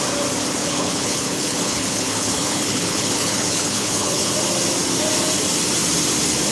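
Loud, steady mechanical drone with a low hum: a grain tipper truck's engine and the intake machinery of a corn receiving pit running while the truck unloads.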